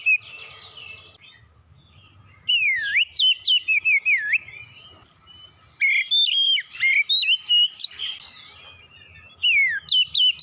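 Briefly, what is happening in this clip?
Oriental magpie-robin singing.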